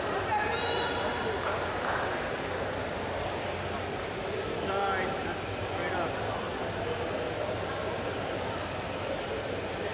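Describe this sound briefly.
Ambience of a large indoor arena.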